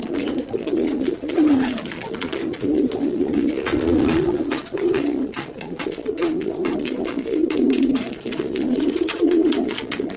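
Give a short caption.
A flock of Serbian highflyer pigeons cooing, many low coos overlapping without a break. Over them comes a scatter of light clicks from beaks pecking grain out of a wooden trough.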